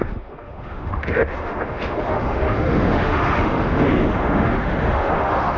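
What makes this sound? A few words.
wind noise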